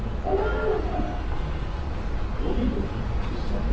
Centre Pompidou, Paris. Paris-Delhi-Bombay...
A soundwalk around the Paris-Delhi-Bombay... exhibition. Part 2